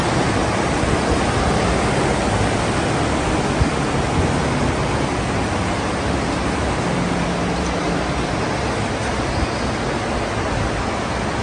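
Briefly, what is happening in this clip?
Steady background noise of a large indoor hall.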